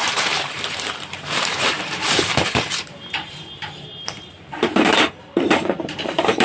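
Hollow clay rolls being handled and set down in a steel plate: rustling and a few sharp knocks and clinks, the loudest a little past halfway and again near the end.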